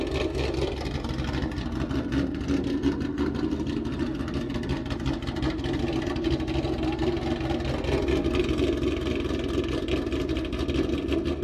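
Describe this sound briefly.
Car engine running loud and steady at high revs for the whole stretch.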